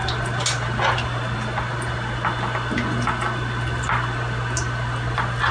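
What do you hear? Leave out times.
Kitchen knife cutting fresh white cheese on a plastic cutting board: irregular light taps of the blade against the board.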